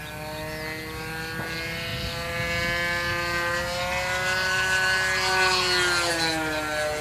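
OS MAX 46 AX two-stroke glow engine and propeller of a model aerobatic plane running in flight. Its pitch climbs gradually to a peak about five seconds in, then drops near the end.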